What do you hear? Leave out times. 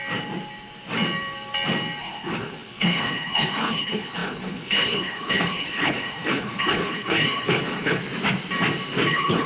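Steam locomotive working.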